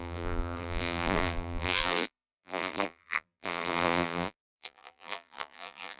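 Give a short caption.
Camera gear being handled with gloved hands.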